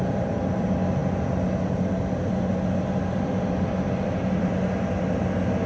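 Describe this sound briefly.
A steady, low mechanical drone with a constant hum, like an engine running, holding an even level.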